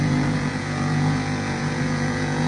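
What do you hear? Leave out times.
Cordless drill running steadily under load as it bores into a plywood sheet.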